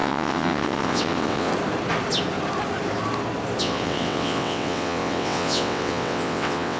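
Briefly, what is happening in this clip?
A small songbird calling repeatedly.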